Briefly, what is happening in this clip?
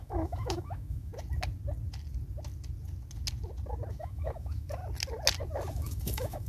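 Spurfowl pecking at a seed block and scuffling on a wooden stump: an irregular patter of small quick taps and scratches.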